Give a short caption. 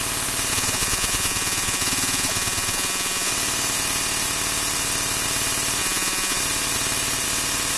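Loud, steady static hiss with no breaks and no other events.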